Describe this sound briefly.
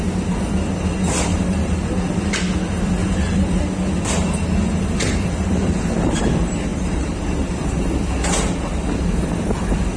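Lavash bakery machinery running: the rotating-tray oven and dough sheeter give a steady low hum and rumble.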